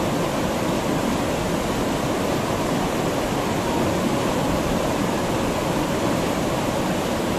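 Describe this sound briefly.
Steady rushing of fast river water over rapids, an even hiss with no break.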